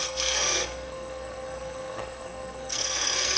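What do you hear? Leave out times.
Negative rake scraper cutting the inside wall of a box blank spinning on a wood lathe: a steady scraping hiss over the lathe's whine.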